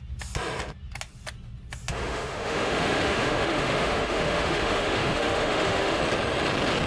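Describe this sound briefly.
Electric heat gun blowing a steady rush of hot air to shrink heat-shrink tubing over a soldered wire splice.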